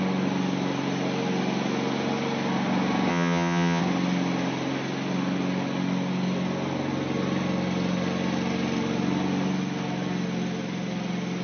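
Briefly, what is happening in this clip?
Honda walk-behind lawn mower's single-cylinder four-stroke engine running steadily under mowing load, its sound growing louder and fainter as the mower is pushed back and forth.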